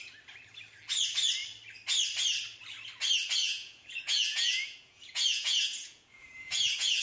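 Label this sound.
parakeet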